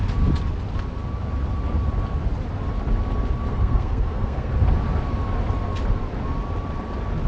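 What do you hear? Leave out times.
Wind buffeting the microphone of a moving electric bike.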